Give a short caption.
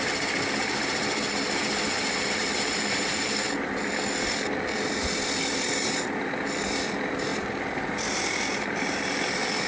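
Wood lathe running steadily with a steady hum while a hand-held turning tool cuts the spinning wooden goblet blank, a continuous shaving hiss.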